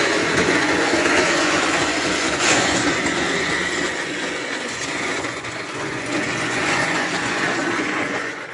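Toy train locomotive running on three-rail track: a converted Tri-ang dockyard shunter's electric motor whirring and its wheels rattling over the rails, noisy because of its oversized wheels. The running eases off near the end.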